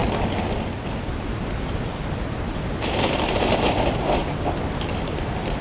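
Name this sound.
plastic bag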